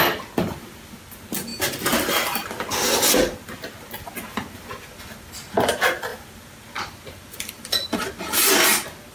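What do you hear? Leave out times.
Unpacking a boxed kitchen faucet by hand.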